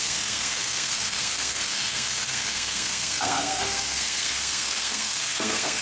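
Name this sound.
frying food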